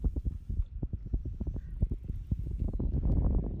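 Wind buffeting a phone's microphone as a low rumble, with many irregular clicks and knocks of the phone being handled as it pans, denser near the end.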